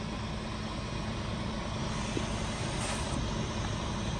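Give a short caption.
Semi-truck's diesel engine idling steadily.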